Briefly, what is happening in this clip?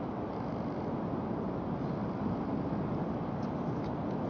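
Rough sea surf breaking against a concrete tetrapod breakwater and on a pebble shore: a steady, unbroken rush of crashing waves.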